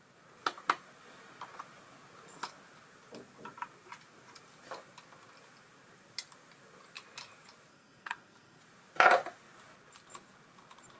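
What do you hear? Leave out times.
Scattered metallic clicks and clinks as an ABU Ambassadeur 4600 CA baitcasting reel and small tools are handled on a workbench.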